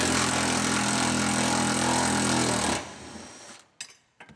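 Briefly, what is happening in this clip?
Cordless impact driver unfastening a rear-seat mounting bolt: a few clicks as the bit is seated.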